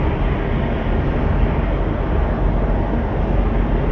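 Steady road and engine noise heard inside a car's cabin while cruising at about 60 km/h on a motorway, a low even rumble with no sudden events.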